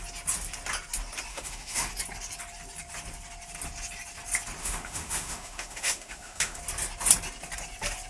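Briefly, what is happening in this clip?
Two puppies playing and tussling on a tiled floor: panting.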